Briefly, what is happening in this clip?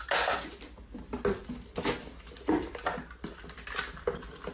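Irregular knocks, clatters and short rasps as small cardboard boxes and a plastic tape dispenser are handled on a tiled floor.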